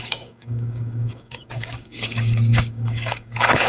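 Canvas carrying bag rustling and a folded camping cot with an aluminium frame being handled as it is taken out of the bag, with scattered clicks and one sharp knock near the end.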